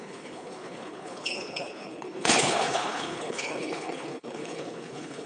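Room noise of a boxing gym with short metallic pings and clinks from punching-bag chains, and two sudden louder thumps, one about halfway through and one near the end.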